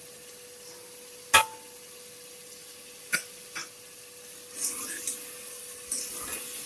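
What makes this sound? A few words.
frying pan stirring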